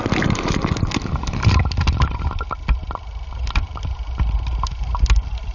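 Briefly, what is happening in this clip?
Water sloshing and gurgling around a camera's waterproof housing just below the surface, heard from inside the housing.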